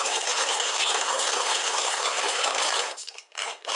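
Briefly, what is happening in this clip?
Kalita hand-cranked coffee mill grinding coffee beans: continuous grinding as the crank turns.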